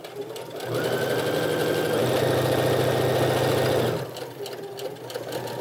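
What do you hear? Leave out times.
Brother sewing machine sewing a straight stitch with a twin needle.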